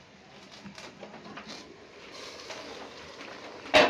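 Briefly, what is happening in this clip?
Steel cooking pot and the water-filled steel vessel that serves as its lid clinking as the lid is handled.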